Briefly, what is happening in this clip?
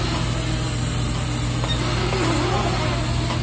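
Syma X11 mini quadcopter's geared motors and propellers buzzing steadily, the pitch rising and falling as it is flown through flips.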